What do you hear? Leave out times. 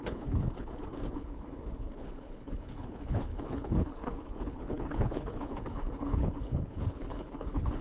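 Yeti 160E mountain bike ridden fast down a loose dirt trail: tyres rolling and scrubbing over the dirt, with repeated thuds and rattles from the suspension and drivetrain over bumps.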